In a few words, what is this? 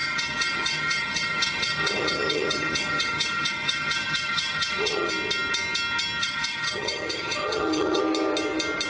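train horn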